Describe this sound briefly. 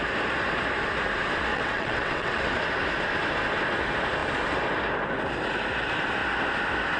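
Diwali anar (flower-pot) fireworks spraying sparks with a loud, steady hiss.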